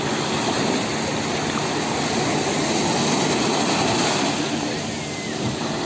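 Small sea waves breaking and washing up the sand at the shoreline, swelling to a peak about four seconds in and then drawing back.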